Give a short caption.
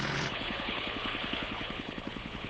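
Helicopter rotor beating in a fast, even chop as the helicopter passes overhead.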